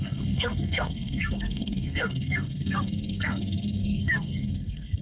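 Male sharp-tailed grouse calling on their lek in a rapid, irregular series of short, sharp calls, about two a second, which stop near the end. A steady low background noise runs underneath.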